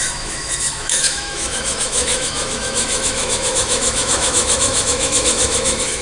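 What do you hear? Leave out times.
Mill file rasping over silicon bronze weld beads to take the lumps down, steady scraping strokes on metal.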